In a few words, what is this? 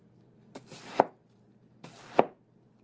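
knife chopping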